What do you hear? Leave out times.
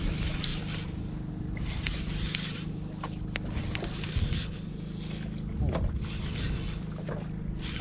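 Steady low drone of a motor aboard a fishing boat.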